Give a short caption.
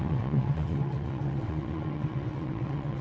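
Cummins ISL9 inline-six diesel engine of a 2012 NABI 40-SFW transit bus, heard on board.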